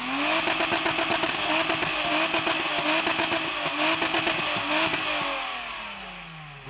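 Car engine revved hard through a twin-tip exhaust while standing still: the pitch climbs, is held at the top with a rapid stutter for about four to five seconds, then falls back toward idle.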